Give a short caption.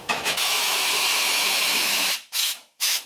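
Rapidly cut workshop sounds.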